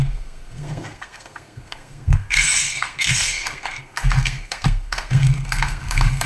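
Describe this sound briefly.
Small metal construction-kit parts clicking and tapping as a toy truck is handled and fitted together.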